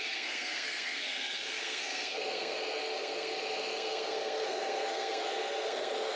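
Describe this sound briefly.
Taigen 1:16 Tiger 1 RC tank driving and turning on paving tiles: a steady mechanical whir from its drive motors and gearbox with its tracks grinding over the stones. The sound shifts in character several times as the tank changes direction.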